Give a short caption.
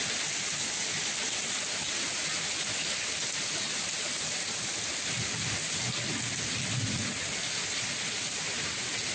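Heavy rain pouring steadily onto pavement and a wet street.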